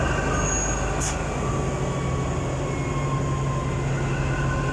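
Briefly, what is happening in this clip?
Alsthom diesel-electric locomotive no. 4301 idling at a standstill.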